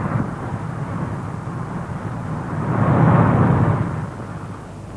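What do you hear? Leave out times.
V-2 rocket's liquid-oxygen and alcohol engine firing on a static test stand.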